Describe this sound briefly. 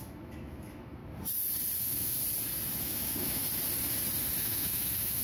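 Gravity-feed paint spray gun hissing with compressed air as it sprays a car bumper.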